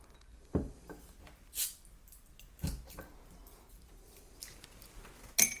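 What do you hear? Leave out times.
A capped glass beer bottle being opened with a bottle opener.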